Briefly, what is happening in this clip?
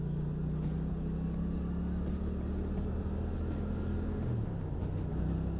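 Yamaha MT-07's 689 cc parallel-twin engine running under way with road and wind noise.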